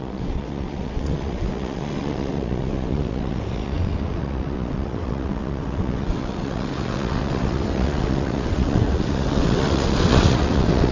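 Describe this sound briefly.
Sea waves washing and breaking against shoreline rocks, with wind buffeting the microphone.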